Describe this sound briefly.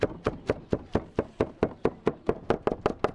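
A large knife chopping roasted whole lamb on a wooden chopping board.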